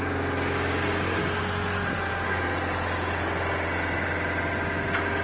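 Compact loader's engine running steadily close by, a loud even hum that holds one speed throughout. It cuts in suddenly just after the start.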